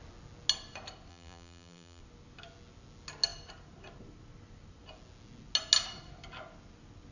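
Sharp metallic clinks of a steel wrench working the nuts on milling-machine step clamps as they are tightened down: a few separate clinks, about half a second in, around the middle, and a close pair about three-quarters through.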